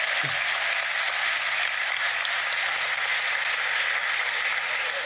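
An audience applauding: steady, dense clapping.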